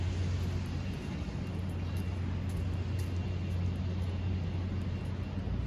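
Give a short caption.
Steady city street traffic noise with a constant low hum underneath and no distinct events.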